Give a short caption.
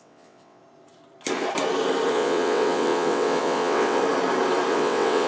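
A few faint clicks.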